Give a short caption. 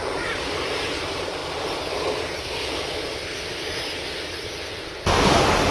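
Seaside surf and wind ambience that changes abruptly.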